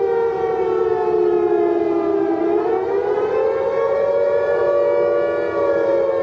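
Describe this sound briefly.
A siren winds up from a low pitch just as it starts.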